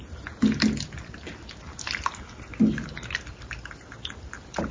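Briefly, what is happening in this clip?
A wooden spoon stirs rigatoni through a thick, creamy sauce in an enamelled pan, making wet squishing sounds. There are about four louder scrapes or knocks of the spoon against the pan, with small clicks between them.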